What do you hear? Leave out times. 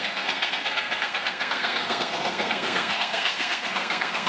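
Darjeeling Himalayan Railway 0-4-0 saddle-tank steam locomotive working, giving a steady, loud hissing rush of steam.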